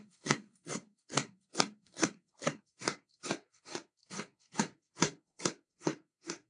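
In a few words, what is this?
knife chopping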